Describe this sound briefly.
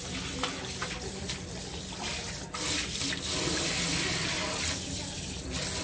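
Kitchen faucet running steadily into a stainless steel sink while things are rinsed under the stream, with occasional sharp knocks and clinks.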